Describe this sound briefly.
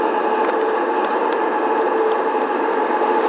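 A 1:22.5-scale garden-railway model train running on its track: a steady rushing rolling noise with a steady whine through it and a few small clicks.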